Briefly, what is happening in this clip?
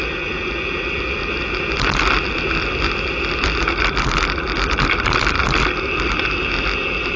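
Wind rushing over the microphone and tyre and road noise from a road bicycle riding along a paved road, steady throughout.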